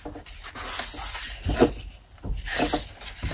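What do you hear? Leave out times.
Pages of a large hardcover photobook being turned by hand: faint, intermittent rustles and swishes of heavy paper, one after another.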